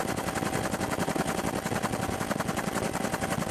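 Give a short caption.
Helicopter in flight, heard from inside the cabin: a loud, steady, rapid chop of the rotor blades over engine and wind noise.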